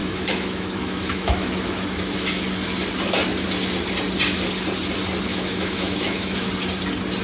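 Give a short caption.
Stir-frying in a wok on a restaurant wok burner: food sizzling and frying in the hot wok while a metal ladle stirs, scrapes and knocks against the wok now and then, over a steady low hum.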